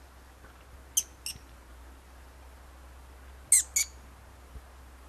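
Short, sharp, high bird calls in two pairs, each pair a fraction of a second apart: one pair about a second in, a louder pair about three and a half seconds in, over a faint outdoor background.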